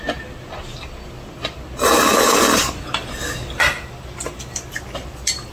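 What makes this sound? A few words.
slurping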